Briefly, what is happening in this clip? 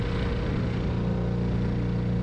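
Small Yamaha 3 hp outboard motor running at a steady cruising speed, pushing the inflatable boat along, with a steady rushing hiss of water and wind over it.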